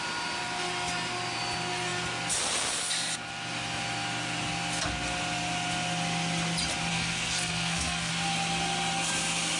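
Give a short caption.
Automatic edge banding machine running.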